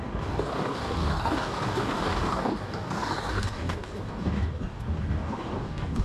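Water rushing and splashing, with a low, uneven rumble underneath.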